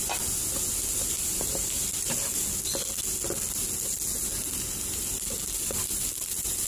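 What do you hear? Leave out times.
Beetroot, carrot and onion strips sizzling as they fry in oil in a pan, with a spatula scraping and knocking against the pan now and then as they are stirred.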